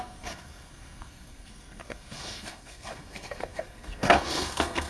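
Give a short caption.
Cardboard box packaging being handled and opened: flaps and an inner lid rustling and scraping in irregular bursts.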